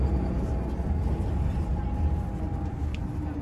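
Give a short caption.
Inside a moving city bus.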